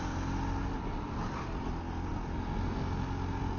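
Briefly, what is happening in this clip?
Jawa Perak motorcycle's single-cylinder engine running at steady revs while the bike is ridden, with wind rushing over the microphone.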